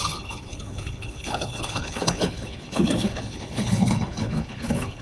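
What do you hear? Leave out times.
Laundry sanitizer poured in a faint, steady stream from a plastic jug into a glass bottle.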